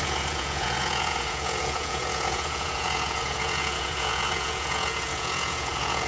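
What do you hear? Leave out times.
Woodstar SD 16 scroll saw running steadily with a low hum, its blade cutting through a hand-fed piece of wood.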